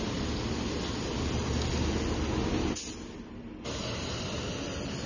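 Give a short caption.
City transit bus pulling in to the stop on a wet road: steady low engine rumble and tyre spray.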